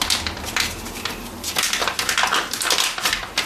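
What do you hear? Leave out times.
Plastic and anti-static parts bags crinkling and rustling as hands pick them up and move them, with irregular sharp crackles.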